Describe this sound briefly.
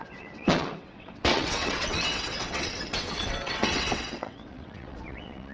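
Two sharp knocks.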